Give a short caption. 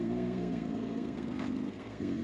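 Beta X-Trainer 300 two-stroke dirt-bike engine under way on a trail, its revs rising and falling constantly as the throttle is worked, with brief dips where it is rolled off.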